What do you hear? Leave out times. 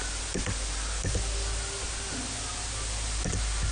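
Computer mouse buttons clicking: about ten sharp, separate clicks at uneven intervals, over a steady low hum.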